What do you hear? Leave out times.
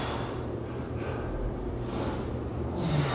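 A man breathing hard through band push-ups.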